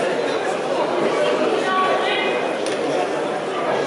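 Indistinct chatter of many voices echoing in a large hall.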